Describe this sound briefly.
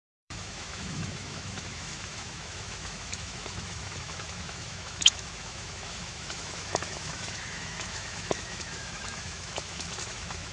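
Steady outdoor hiss, like light rain.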